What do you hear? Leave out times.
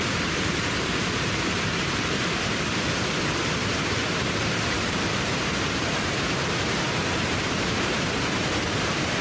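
Shiraito Falls, hundreds of thin waterfalls spilling down a 20 m curved cliff: a steady, even rush of falling water.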